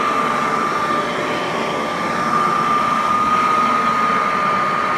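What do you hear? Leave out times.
Hoover Model 28 upright vacuum cleaner running on carpet: a steady high-pitched motor whine over a rush of air, its loudness swelling and dipping as the cleaner is pushed back and forth.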